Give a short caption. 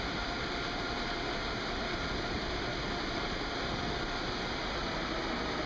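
Car wash tunnel's air dryers blowing steadily: a constant loud rushing noise with a faint steady whine.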